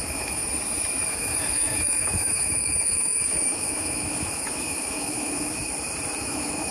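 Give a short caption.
Bicycle tyres rolling over an interlocking paver-block path, a low rumble that swells and fades, under steady high-pitched insect calls in several layers.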